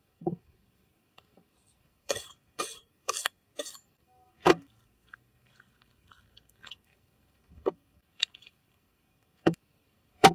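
Large cleaver chopping raw chicken on a wooden board: separate sharp chops, the loudest about four and a half seconds in and again near the end. A quick run of four softer, rustling strokes comes just before the first loud chop.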